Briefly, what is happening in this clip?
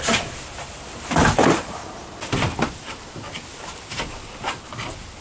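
Knocks and thuds of hands striking and gripping the narrow wooden ledges of a homemade cliffhanger obstacle.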